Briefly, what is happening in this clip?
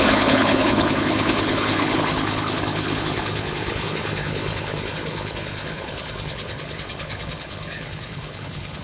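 RNZAF Bell UH-1H Iroquois helicopter flying past and away, its rotor beating over the turbine sound, fading steadily as it recedes into the distance.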